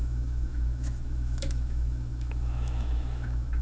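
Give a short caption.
Steady low background hum.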